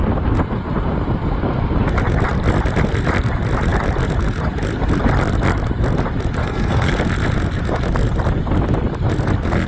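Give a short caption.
Wind rushing over the microphone of a camera on a moving road bicycle, heaviest in a low rumble, with tyres hissing on tarmac and small clicks and rattles from the bike.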